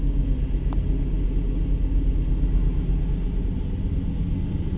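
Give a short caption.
A low steady rumble.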